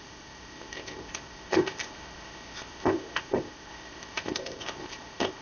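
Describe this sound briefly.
Claw hammer working at a nail in a timber purlin: irregular sharp knocks and clicks of steel on wood and nail, spaced out with short pauses between them.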